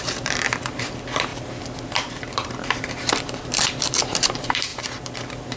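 A sheet of printer paper being folded and creased by hand: irregular crisp crackles and rustles, with a denser stretch of crinkling about three and a half seconds in.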